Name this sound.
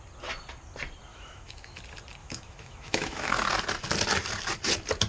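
cardboard box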